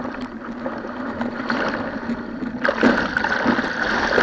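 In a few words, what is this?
water splashing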